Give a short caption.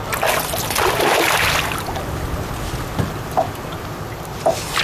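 Water sloshing and splashing against the aluminum hull of a jon boat in two short spells, with a few small knocks in between.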